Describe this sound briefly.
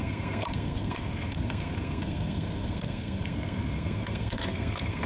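Steady low background rumble with a few faint, sharp clicks scattered through it.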